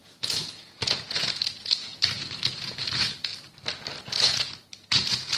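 Felt-tip markers rattling and clicking against each other as a hand rummages through them, in a string of short, irregular clattering bursts.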